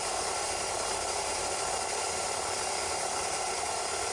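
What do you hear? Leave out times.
Stand mixer running, its beater working flour and water into bread dough.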